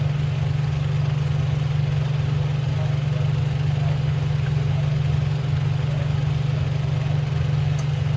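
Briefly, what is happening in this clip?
Kitchen fan motor running with a steady low hum.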